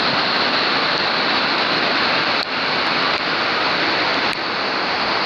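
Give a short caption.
Whitewater rushing steadily over a river weir, a dense roar of churning foam.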